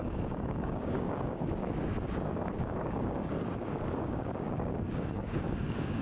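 Steady wind rushing over the microphone of a phone carried on a moving motorbike, with the ride's road and engine noise blended underneath.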